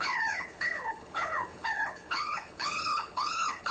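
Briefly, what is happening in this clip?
A small dog whining.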